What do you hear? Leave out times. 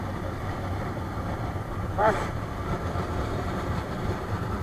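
Motorcycle engine running at a steady cruise, with road and wind noise, heard from the bike itself.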